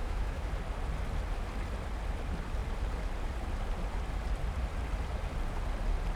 Wuhletal, Biesdorf, Berlin - river Wuhle, train passing-by
Berlin, near S-Bahn station Wuhletal, water flow of river Wuhle, a freight train passing-by
(SD702, DPS4060)